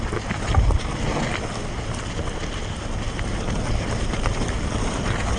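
Wind rushing over a GoPro's microphone on a fast mountain-bike descent, with the tyres rolling over loose gravel and rocks and the bike rattling in scattered clicks. A low thump about half a second in.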